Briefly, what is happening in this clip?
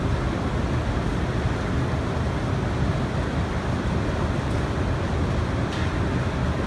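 Steady, loud din of a recycling sorting plant's machinery: conveyor belts and sorting equipment running continuously as mixed paper and plastics are carried along the line.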